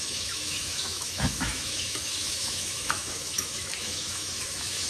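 Chicken frying in hot oil, a steady sizzle, with a soft knock about one and a half seconds in and a light click about three seconds in.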